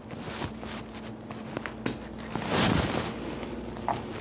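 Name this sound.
squeeze bottle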